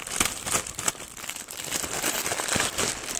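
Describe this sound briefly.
Crinkly plastic wrapping of a Buldak instant ramen multipack rustling and crackling as it is handled.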